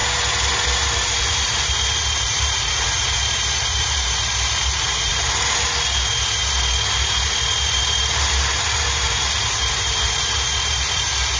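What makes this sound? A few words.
power tool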